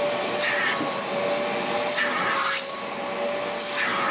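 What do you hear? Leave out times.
Wet-extraction upholstery vacuum running with a steady, slightly wavering motor whine, its nozzle drawn across the fabric seat in repeated strokes.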